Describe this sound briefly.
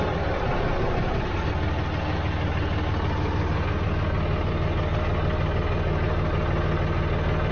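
Green John Deere-style compact tractor's diesel engine running from the driver's seat while hauling a round hay bale on the front loader.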